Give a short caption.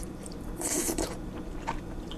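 Close-up eating sounds: a person chewing and biting noodle soup with braised chicken and fresh basil, full of small wet clicks and crunches.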